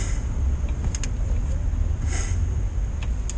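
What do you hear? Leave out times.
Sharp metallic clicks and light knocks at irregular intervals, sometimes several in quick succession, as the crankshaft of a Mini Cooper S engine is turned over by hand with the oil pan off. It is the bottom-end knock that the mechanic is chasing and thinks could be a piston pin.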